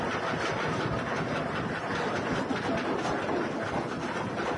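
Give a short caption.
Ship's anchor chain running out fast over the windlass and through the chain stopper: a loud, continuous clattering, grinding rattle of steel links. The chain is running free, a runaway anchor drop.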